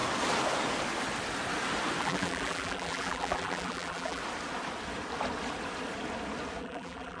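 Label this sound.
ocean waves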